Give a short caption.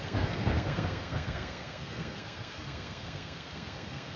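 Heavy rain falling steadily.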